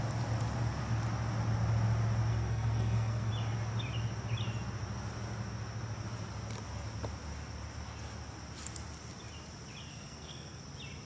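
Outdoor ambience: a steady high buzz of insects, likely crickets, with a few short bird chirps twice. A low hum at the start fades away about halfway through.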